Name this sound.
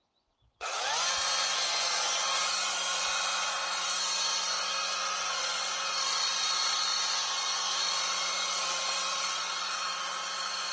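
chainsaw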